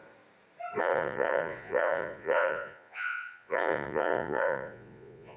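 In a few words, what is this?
dog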